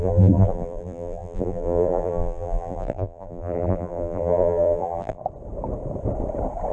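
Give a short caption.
Muffled underwater sound picked up by a camera held below the surface while snorkelling.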